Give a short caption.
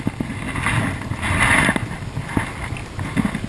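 Shallow river water sloshing and splashing around a wading fly angler.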